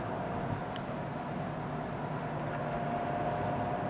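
Steady engine and tyre noise of a car driving slowly in traffic, heard from inside the cabin: an even low hum with a faint steady whine.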